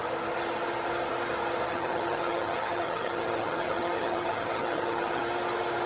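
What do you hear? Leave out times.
High-speed countertop blender blending walnuts and water into nut milk.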